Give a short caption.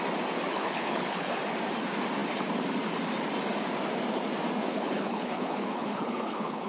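Rajdhani Express passenger train running through a station at speed without stopping, its coaches' wheels rolling over the rails in a steady loud rush.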